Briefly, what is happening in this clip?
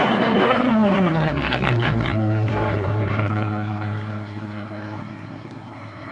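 Spitfire fighter's engine passing by on an old film soundtrack played through a loudspeaker.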